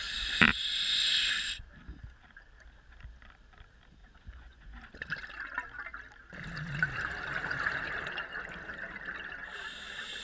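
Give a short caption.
Scuba diver's breathing heard through the camera housing underwater.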